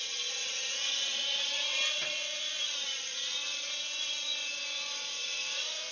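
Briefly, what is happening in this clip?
Blade Nano QX micro quadcopter flying, its four small electric motors and propellers giving a steady whine whose pitch wavers up and down constantly as the throttle is worked to hold altitude.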